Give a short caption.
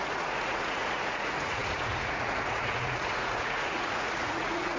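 Audience applauding.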